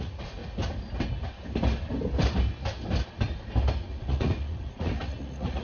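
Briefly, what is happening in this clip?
Wheels of a moving passenger train clattering over rail joints and points, heard from beside the coach, over a steady low rumble.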